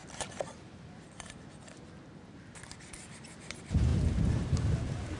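Raw chicken being cut into pieces: a few short, sharp cutting clicks and knocks. About three and a half seconds in, a sudden low rumble is the loudest thing and lasts over a second.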